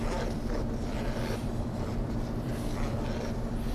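A flat wooden stick stirring liquid dye in a tray: a series of short swishing strokes through the water, over a steady low hum.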